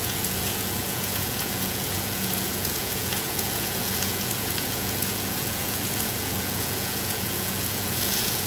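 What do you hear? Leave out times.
Sliced eggplant and onion sizzling steadily as they fry in a pan, with a steady low hum underneath.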